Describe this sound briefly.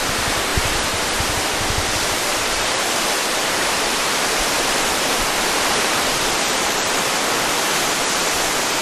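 Fast-flowing river water rushing steadily, an even unbroken noise.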